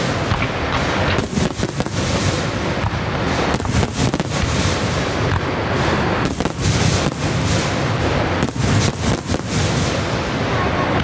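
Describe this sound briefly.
Aerial firework shells bursting in a rapid barrage: many sharp bangs in quick succession over a continuous rumble and crackle.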